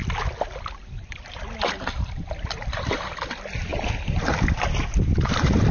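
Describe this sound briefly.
Shallow muddy water splashing and sloshing around a bamboo polo fish trap as hands grope inside it for a trapped fish.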